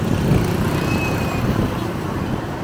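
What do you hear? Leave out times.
Road traffic: a steady rumble of passing vehicles, with a few faint, short high tones over it.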